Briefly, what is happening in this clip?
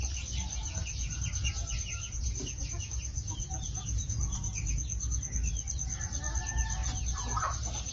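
Chickens clucking faintly in short scattered calls, over a steady thin high-pitched tone and a low rumble.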